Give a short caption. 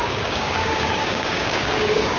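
Steady rain falling on a paved courtyard, an even hiss with scattered close drop ticks.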